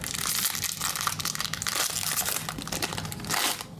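Foil wrapper of a 2021 Topps Series 1 jumbo baseball card pack crinkling and crackling as it is handled and torn open by hand. The sound quietens shortly before the end.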